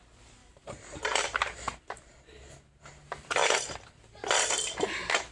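Hands tapping and scuffing on a hardwood floor in three short bursts, with a few sharper knocks.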